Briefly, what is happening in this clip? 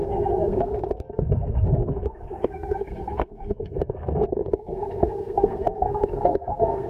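Water in a live-fish tank heard underwater: a steady bubbling, gurgling drone.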